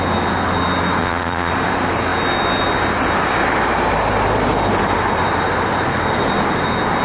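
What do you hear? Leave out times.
Steam hissing from NZR JA class steam locomotive 1271, a steady rushing sound that swells and eases several times.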